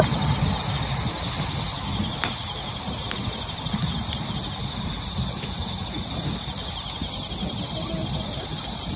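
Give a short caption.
Campfire at night: a steady chorus of singing insects, with sharp pops of burning firewood now and then.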